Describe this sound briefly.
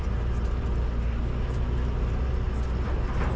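Bus cab noise while driving on a rough, potholed dirt road: a loud, steady low engine and road rumble, with faint small clicks over it.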